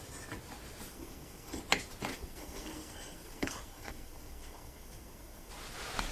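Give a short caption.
Irregular small clicks and light rubbing from a hand-worked aluminium test mock-up of a model V-twin engine's crank and conrods, as its parts are moved and knock lightly against each other.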